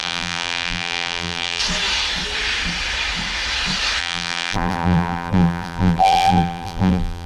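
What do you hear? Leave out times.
Steam locomotive working up the line towards the listener.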